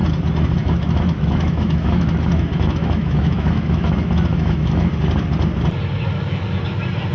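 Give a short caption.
A drag car's V8 engine idling loud and deep, with a fast, uneven pulse.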